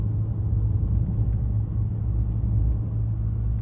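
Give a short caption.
Renault 21 driving at a steady road speed, heard from inside the cabin: a steady low engine hum under road and tyre noise.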